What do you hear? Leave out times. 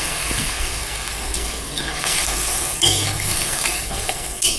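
Hot oil in a steel kadai sizzling loudly as water is poured in.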